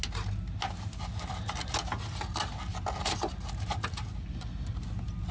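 Scattered short clicks and taps of a screwdriver prying at a rubber plug in the bottom of a pickup truck's rocker panel, the sharpest a little over half a second in and again near the end.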